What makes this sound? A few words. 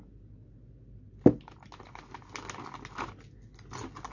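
chip bag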